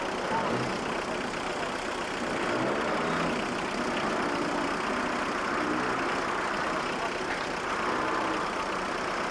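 A heavy vehicle's engine running steadily, with faint voices in the background.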